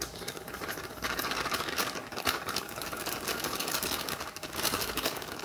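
Plastic bag of confectioners' sugar crinkling as it is opened and tipped, with sugar pouring into a plastic bowl: a dense run of small crackles starting about half a second in.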